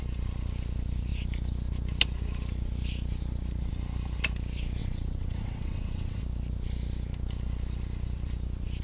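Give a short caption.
Sewer inspection camera pushrod being reeled back out of the line, giving scattered light clicks and four sharper ticks over a steady low hum.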